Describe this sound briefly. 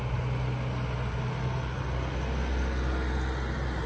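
Hitachi ZX180LC-5N excavator's four-cylinder diesel engine running steadily while the arm and bucket are worked and the upper structure swings.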